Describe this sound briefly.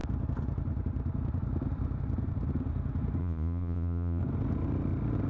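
Suzuki DR-Z400 supermoto's single-cylinder four-stroke engine idling at a standstill.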